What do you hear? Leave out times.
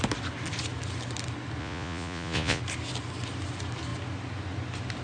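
Paper and cardboard being handled: light rustles and a few short taps and clicks as a book and card sleeves are moved.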